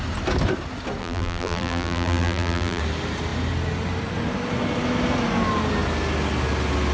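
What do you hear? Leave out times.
Hino 500 side-loading garbage truck working a kerbside bin pickup.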